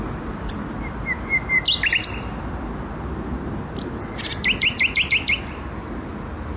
Kirchhof der Franz.Reformierten Gemeinde, Berlin, Germany - Nightingale beside the graves of Bertold Brecht and Helene Weigel
In late April and May Berlin's nightingales are a joy to hear. This one is singing close to where playwright Bertold Brecht and his wife, actress Helene Weigel, lie buried side by side.
Portsaid, Germany, 30 April 2012